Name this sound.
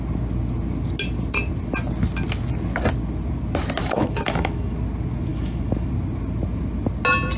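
liquid pouring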